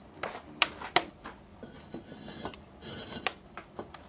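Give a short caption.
Wood fire crackling in a kiln firebox: a dozen or so sharp, irregular pops and cracks over a low background.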